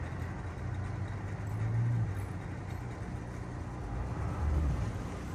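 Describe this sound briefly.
Boat engine idling while the boat is steered slowly at low speed.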